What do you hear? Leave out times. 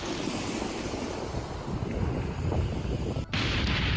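Small waves breaking and washing over a shingle beach, with wind buffeting the microphone.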